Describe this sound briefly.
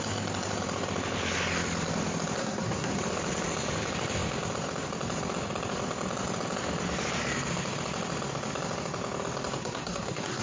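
Chainsaw running and cutting into mango wood, its engine rising and falling in pitch.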